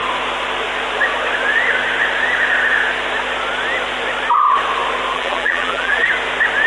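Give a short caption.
Night-time chorus of calling animals: many quick rising chirps and trills.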